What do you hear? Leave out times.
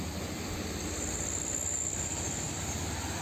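Large diesel truck driving past.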